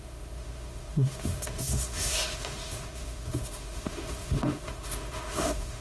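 Cardboard Blu-ray disc panels being handled and slid against each other and a wooden case: a soft knock about a second in, a faint scraping rustle, then a sharp tap past halfway and a lighter one after it.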